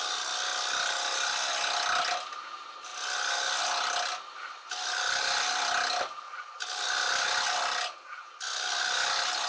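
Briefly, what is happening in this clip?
Carbide-tipped chisel cutting a spinning silver birch bowl blank on a wood lathe.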